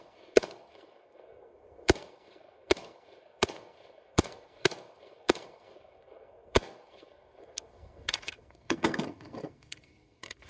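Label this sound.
rifle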